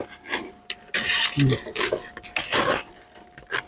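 Crisp tortilla chips crunching and rustling as metal tongs scrape and lift them off a parchment-lined baking sheet, in irregular scrapes with scattered sharp clicks of the tongs.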